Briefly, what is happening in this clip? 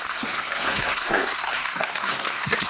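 Rain runoff running steadily over a bare rock slab, an even trickling hiss, with a few faint clicks.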